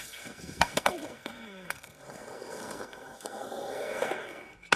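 Skateboard on concrete: sharp clacks of the board and trucks hitting the ramp near the start, twice about a second in and again near the end, with urethane wheels rolling across the concrete in between, the rolling growing louder in the middle.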